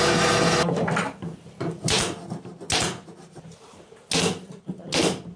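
A steady machine noise that cuts off about half a second in, followed by four short, sharp knocks spread over the next few seconds.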